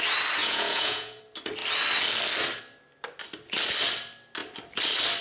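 Milwaukee M18 Fuel cordless impact wrench tightening a car wheel's lug nuts in turn. It runs in four short bursts, each winding down at the end, with small clicks in the gaps between bursts.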